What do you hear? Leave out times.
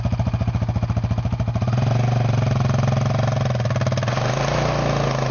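Yamaha Raptor sport quad's single-cylinder engine idling with a fast, even firing pulse.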